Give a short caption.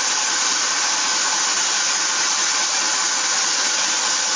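Paint sprayer running: a loud steady hiss over a steady whine.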